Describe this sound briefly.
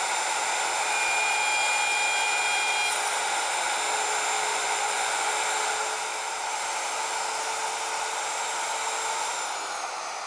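Handheld router running at full speed.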